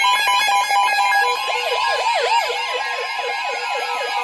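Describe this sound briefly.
Several NOAA weather radio receivers sounding their tornado-warning alarms at once.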